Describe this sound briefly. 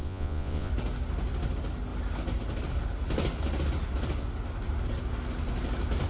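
Cabin ride noise of an Alexander Dennis Enviro400 double-decker bus under way: a steady low engine and road rumble with a faint steady whine, broken by knocks and rattles from the body as it runs over the road.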